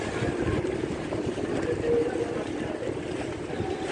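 Steady engine, wind and water noise aboard a moving motorboat.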